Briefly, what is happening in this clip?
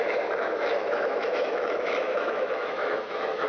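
MTH RailKing O-gauge model train running past on three-rail track: a steady hum with a stream of small clicks from the wheels on the rails.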